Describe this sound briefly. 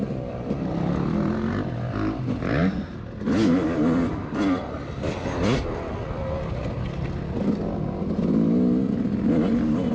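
Dirt bike engine being ridden hard, its revs rising and falling again and again. Sharp knocks and clatter from the bike come through as it runs over rough trail.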